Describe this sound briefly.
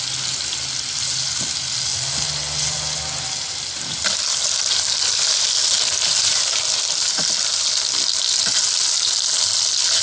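Chopped red chilies and tomatoes frying in hot oil in an aluminium pot, stirred with a spoon.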